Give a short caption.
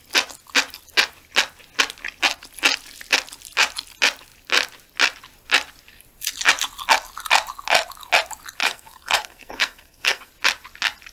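Close-miked chewing of a mouthful of black flying fish roe.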